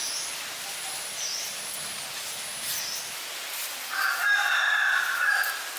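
A loud, drawn-out bird call starting about four seconds in and lasting about two seconds. Under it, faint high chirps repeat about every second and a half.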